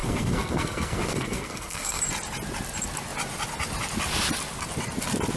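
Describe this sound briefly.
Bullmastiff panting in a steady rhythm of breaths.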